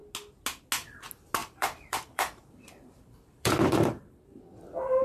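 Plastic toy pistol's trigger mechanism clicking about a dozen times in quick succession. It is followed by a louder clatter of plastic on the table, and a drawn-out falling tone near the end.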